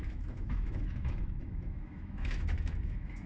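Funicular cabin moving up its inclined track: a steady low rumble with a few rattling clatters, one near the start and another just before two and a half seconds in.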